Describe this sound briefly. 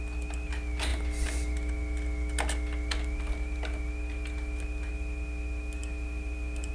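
A few scattered computer keyboard and mouse clicks as a value is typed in, over a steady low electrical hum and a high-pitched whine in the recording.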